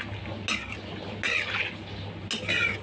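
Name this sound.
spatula stirring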